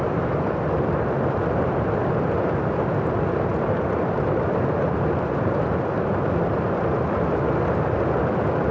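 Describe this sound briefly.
A steady, unchanging rushing noise, strongest in the low and middle range, with no distinct events standing out.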